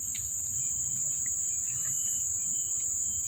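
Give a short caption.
A steady high-pitched insect chorus drones without a break.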